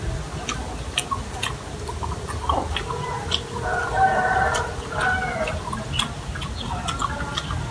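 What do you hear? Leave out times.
Domestic chickens faintly in the background: clucking and a rooster crowing.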